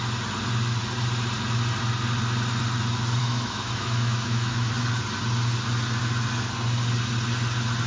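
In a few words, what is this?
belt grinder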